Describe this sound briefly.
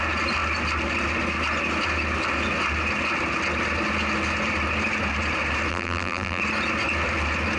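Off-road race vehicle's engine and drivetrain running steadily at speed, heard from inside its open cockpit, with small rattles from the chassis.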